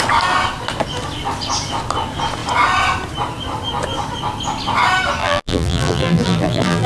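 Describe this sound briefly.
Domestic chickens clucking on and off.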